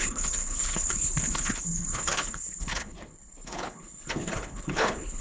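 Footsteps knocking and scuffing on a raised steel-mesh boardwalk, with creaks from the walkway, over a steady high chirring of insects. Everything drops out for about a second past the middle.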